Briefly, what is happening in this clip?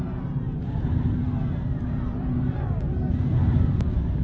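A steady low rumble with faint, wavering distant voices over it.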